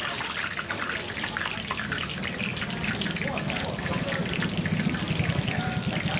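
Hot oil sizzling steadily with a dense crackle as food fries.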